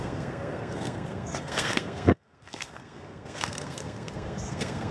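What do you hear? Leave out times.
Footsteps crunching through dry leaf litter, twigs and seed pods, with rustling from the hand-held camera.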